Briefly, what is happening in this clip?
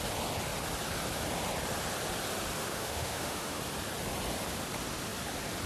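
Rushing water of a mountain stream near the top of a waterfall, a steady hiss.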